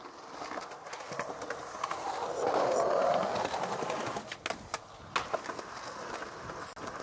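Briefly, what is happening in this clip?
Skateboard rolling over street pavement, its wheels clicking over cracks.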